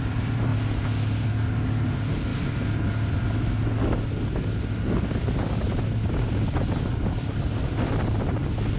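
A fishing boat's engine running steadily under way, a constant low drone, with wind buffeting the microphone and water rushing past the hull.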